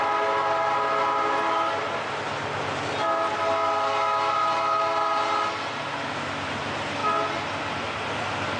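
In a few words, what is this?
train horn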